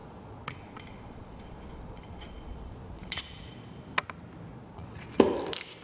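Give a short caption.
Handling noise at a workbench: scissors, a tape dispenser and paper being picked up and set down on a heat press platen, heard as scattered sharp clicks and knocks.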